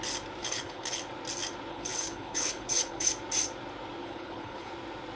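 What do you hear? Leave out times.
Small hand ratchet clicking as it unscrews pit-bike engine mounting bolts.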